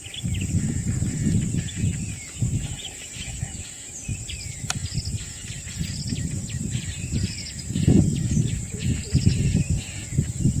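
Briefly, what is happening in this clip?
Outdoor scrub ambience: a steady high insect drone with scattered bird chirps and calls.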